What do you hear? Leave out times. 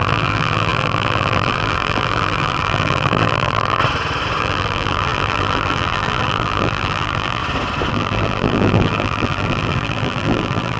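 Royal Enfield single-cylinder motorcycle engine running while riding downhill, with many short knocks and rattles from the road.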